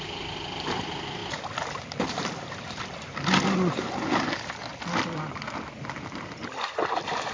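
Pond water splashing and sloshing irregularly around people wading waist-deep and handling fish, with a short stretch of voices about halfway through.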